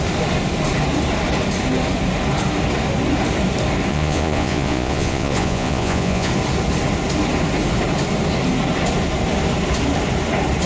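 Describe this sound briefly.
Steady low rumble of an underground metro station, heard while riding a long escalator down to the platform.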